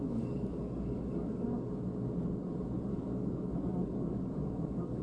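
Car engine and road noise heard from inside the cabin, a steady low rumble while driving slowly.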